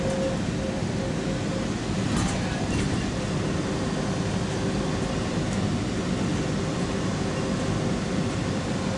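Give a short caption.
Automated airport people-mover tram running along its guideway, heard from inside the car.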